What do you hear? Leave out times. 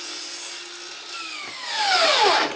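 Electric saw cutting a wooden stair tread to length.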